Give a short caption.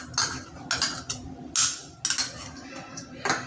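A metal spoon clinking and tapping against bowls as ginger garlic paste is scraped out and onto raw chicken.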